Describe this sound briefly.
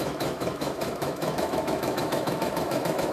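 CNY E960 computerized embroidery machine stitching a design, its needle going in a fast, even rhythm of strokes.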